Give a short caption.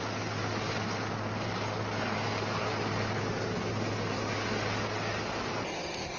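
Sikorsky S-61 helicopter's turbine engines and rotor running steadily.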